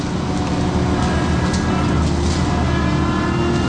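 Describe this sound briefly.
A Kubota SVL95-2S compact track loader's four-cylinder turbo diesel runs hard and steady, driving a GyroTrac 500HF forestry mulching head.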